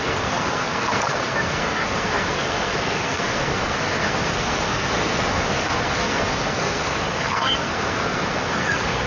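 Surf washing onto a sandy beach in a steady rush, with seabirds giving short calls several times over it, loudest about a second in and again around five and a half and seven and a half seconds in.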